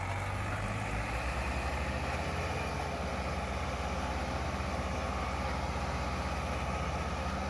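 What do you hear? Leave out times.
Massey Ferguson tractor diesel engines labouring under heavy load as a 385 tows a stuck tractor and loaded sugarcane trolley by chain.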